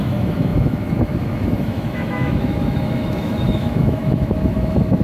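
Steady rumble of an open rickshaw riding along a paved city street, with traffic noise around and a few short knocks from the vehicle.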